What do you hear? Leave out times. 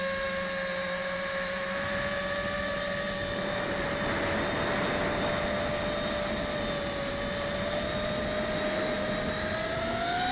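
Martian 2 quadcopter's motors and propellers whining steadily in flight, heard close up from on board, with a rush of air noise underneath.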